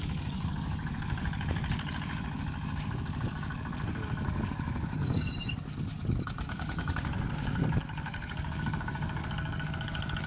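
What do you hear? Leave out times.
Small homemade tractor's engine running steadily under load as it pulls a disc plough through the soil.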